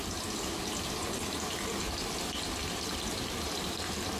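Thinly sliced onions sizzling as they fry in plenty of hot oil: a steady hiss with a few small pops and crackles.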